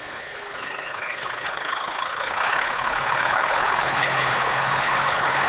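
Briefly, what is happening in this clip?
John Deere tractor's diesel engine working steadily under load while pulling a disc implement through the ground, growing louder as it comes closer.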